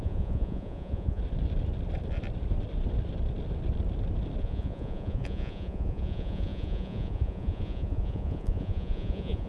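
Wind from the glider's airspeed buffeting the action camera's microphone in a tandem paraglider flight: a steady, loud, low rush of wind noise.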